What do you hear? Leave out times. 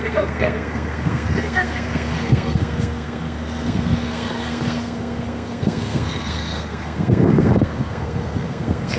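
Steady low hum of an idling vehicle engine with faint voices around it.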